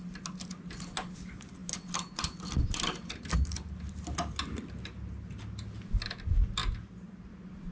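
Light irregular metallic clicks and ticks of a two-prong transfer tool and the machine's needles as stitches are lifted off and moved onto neighbouring needles of a knitting machine's needle bed. The clicks thin out near the end.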